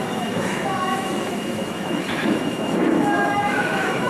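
Indistinct voices talking in a reverberant hall, over a steady background hiss with a faint high steady tone.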